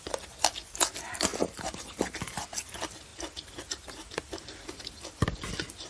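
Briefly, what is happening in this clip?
A person chewing and biting food close to the microphone: wet mouth sounds with irregular crisp crunches.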